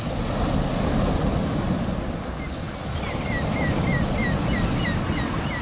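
A small bird chirping over a steady low outdoor rumble. The chirps turn into a quick run of about three a second in the second half.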